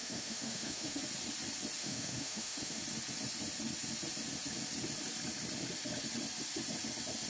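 Kitchen faucet running a steady stream of water into a stainless-steel sink, splashing unevenly.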